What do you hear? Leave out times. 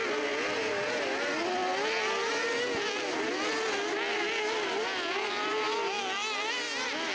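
Several kart cross buggies racing together on a dirt track, their engines revving up and down in overlapping wavering notes.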